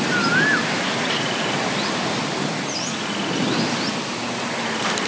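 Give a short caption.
Outdoor ambience.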